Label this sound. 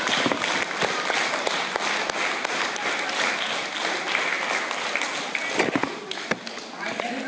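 applause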